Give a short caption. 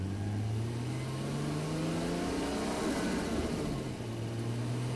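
Nissan RB25DET Neo turbocharged straight-six heard from inside the engine bay while driving, its pitch rising as it pulls up through the gears, with a rushing hiss at the top of each pull.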